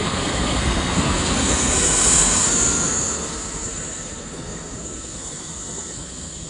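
A Trenord train of double-deck coaches, with an E464 electric locomotive at the rear, rolling past with steady wheel and rail noise. A high-pitched squeal rises about two seconds in, and then the noise drops away and fades as the train moves off.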